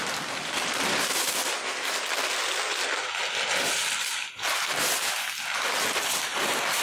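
Large black plastic garbage bag rustling and crinkling as it is pulled down over a person and gripped, a continuous crackling rustle with a brief lull about four and a half seconds in.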